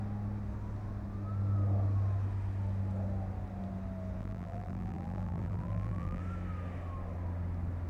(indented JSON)
{
  "title": "Latvia, Jurmala, elecric train in the centre",
  "date": "2012-08-15 10:00:00",
  "latitude": "56.97",
  "longitude": "23.80",
  "altitude": "4",
  "timezone": "Europe/Riga"
}